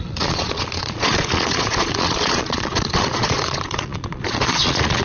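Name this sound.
chip bag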